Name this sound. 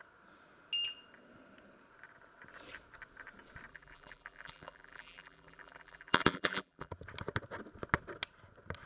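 hob beeper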